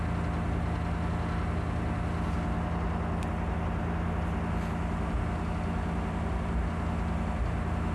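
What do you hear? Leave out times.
A steady mechanical hum as the 1957 Ford Fairlane 500 Skyliner runs and its retractable hardtop mechanism folds the roof back into the trunk.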